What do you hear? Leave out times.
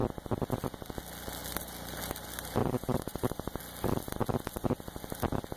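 Stick welder's arc crackling steadily as it lays a bead on steel plate.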